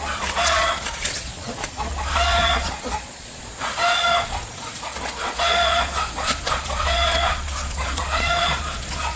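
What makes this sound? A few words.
chicken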